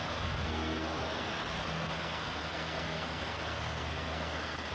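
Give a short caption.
Steady rush of water spilling through a water mill's sluices.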